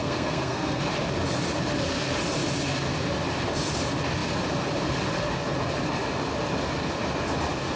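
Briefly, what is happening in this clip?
Trensurb electric commuter train running at speed, heard from inside the carriage: a steady rumble of wheels on the rails with a faint steady whine above it.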